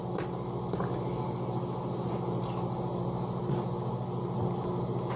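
A few light taps of diced potato and a kitchen knife on a wooden cutting board, spaced out over a few seconds, over a steady low hum.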